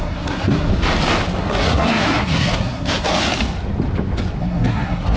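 Wind buffeting the microphone over the rumble of a boat at sea, with ice rattling and a few knocks as a fish is packed into an ice-filled cooler. The loudest knock comes near the end, as the cooler lid is brought down.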